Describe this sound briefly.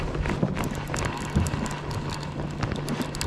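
Conventional fishing reel being cranked to reel in a hooked blue catfish, its gears making a fast, irregular run of small clicks over a low steady hum.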